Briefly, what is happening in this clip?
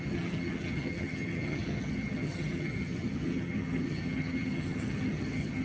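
Steady mechanical drone of construction machinery working across the river: a strong low hum with a rough rumble above it and a thin, steady high whine, unbroken throughout.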